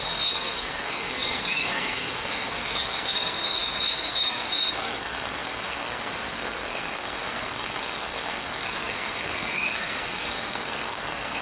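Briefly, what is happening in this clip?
Birds singing in several bursts of short chirps and high, held whistled notes, over a steady hiss of background noise.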